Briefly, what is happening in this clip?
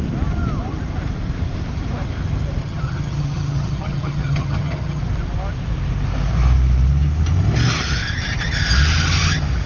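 Jeep Wrangler engine running with a steady low rumble, revving up in short rising bursts several times as it crawls over dirt and log obstacles. Background voices are heard underneath.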